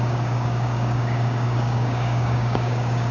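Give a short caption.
Aquarium filter running: a steady low hum with faint water noise.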